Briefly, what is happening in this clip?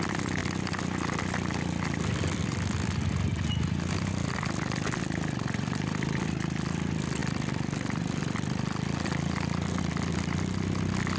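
Motorcycle engine running under way on a dirt trail, a steady low drone that rises and falls a little with the throttle, with a rushing noise over it.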